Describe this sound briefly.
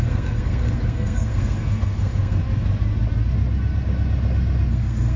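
1979 GMC Stepside pickup's engine running while driving slowly, heard from inside the cab: a steady low rumble whose engine note rises and falls a little.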